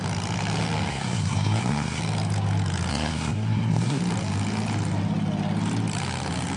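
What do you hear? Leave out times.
Demolition derby mini cars' engines running loudly together, revving up and dropping back over and over as the cars manoeuvre on the dirt.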